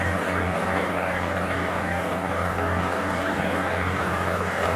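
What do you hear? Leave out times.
Fishing boat's engine running steadily, a loud, even low drone that holds unchanged throughout.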